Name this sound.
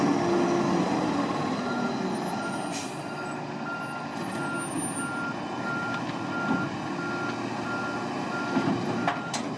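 garbage truck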